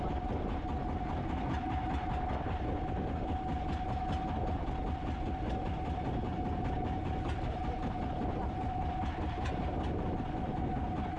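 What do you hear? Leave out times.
A fishing boat's engine running steadily under way, a constant loud drone with one steady tone held throughout and no change in speed.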